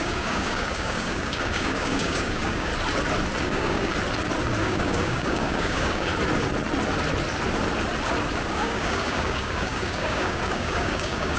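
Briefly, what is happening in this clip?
Steady hiss of water in a flooded street, with faint voices a few times.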